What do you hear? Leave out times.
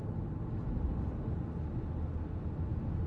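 A steady low rumble with no change in level throughout, like engine and road noise.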